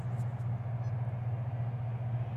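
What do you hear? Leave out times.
A steady low engine-like hum with a faint, even wash of outdoor noise, unchanging throughout.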